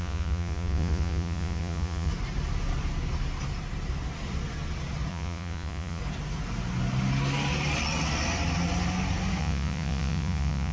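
Car driving slowly on a city street, heard from inside the cabin: a steady low engine and road rumble. About seven seconds in, a louder engine note rises and holds to the end.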